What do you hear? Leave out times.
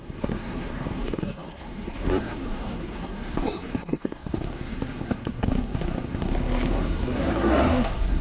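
Trials motorcycle engine at low speed, blipped again and again.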